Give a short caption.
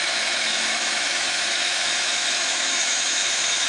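Optimum BF20L milling machine, CNC-retrofitted, with its spindle running steadily while an end mill profiles aluminium plate.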